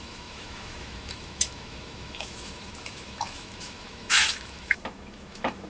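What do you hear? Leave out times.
Thin slices of beef dipped with chopsticks into a stainless steel pot of simmering water on a gas burner.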